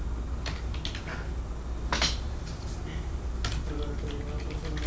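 Irregular typing and clicking on a computer keyboard, with one sharper click about two seconds in, over a steady low hum.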